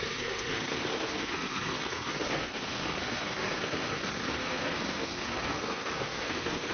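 Heavy rain falling onto standing floodwater: a steady, even hiss.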